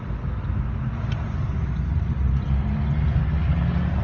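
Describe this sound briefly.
Car engine and road noise heard from inside a moving car's cabin.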